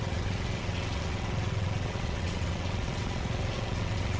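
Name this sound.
scooter engine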